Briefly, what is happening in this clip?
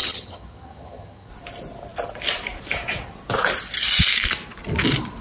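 Close-up handling of small plastic makeup containers and craft decorations.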